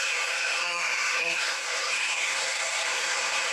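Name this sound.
jigsaw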